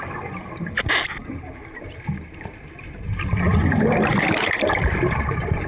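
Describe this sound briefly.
Scuba diver breathing through a regulator underwater.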